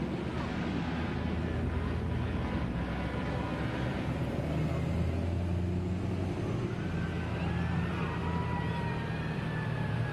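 A line of cars and pickup trucks driving slowly past, their engines a steady low rumble. A faint siren wails up and down in the background in the second half.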